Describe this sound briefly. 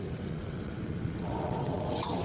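Stir-frying in a steel wok: a steady rush from the burner.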